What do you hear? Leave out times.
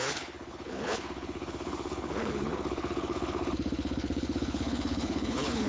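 Dirt bike engines running steadily, with the revs rising and falling several times as they are throttled up and down.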